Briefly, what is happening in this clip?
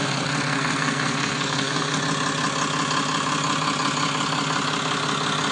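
Caterpillar D3C Series III Hystat crawler dozer's diesel engine idling steadily.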